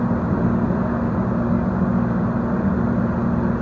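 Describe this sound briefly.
Running noise of a moving Siemens S70 light rail car of the Tide, heard from inside the car: a steady low rumble with no breaks.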